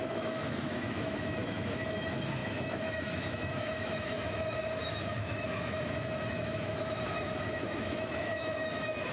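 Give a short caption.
Double-stack container train's well cars rolling past: a steady rumble with a constant high-pitched squeal held over it.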